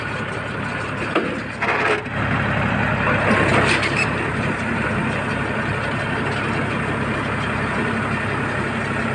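Tractor engine running steadily while working a Redlands implement, with mechanical rattling over the engine drone. A sharp knock comes about a second in, and the rattle grows louder for a couple of seconds after it.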